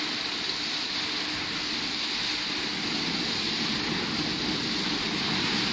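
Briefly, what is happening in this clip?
Rollover car wash gantry's four top-mounted blower fans running in the drying stage.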